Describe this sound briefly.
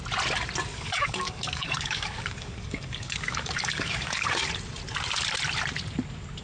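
Shallow muddy water sloshing and splashing in short, irregular bursts as a steel bowl is scooped through it and lifted.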